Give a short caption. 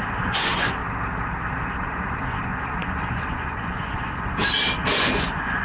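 Steady low engine rumble of heavy road-works machinery.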